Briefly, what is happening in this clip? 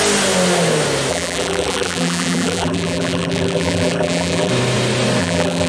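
Hart 3.0-litre V8 Formula 1 engine running on a dynamometer test bench.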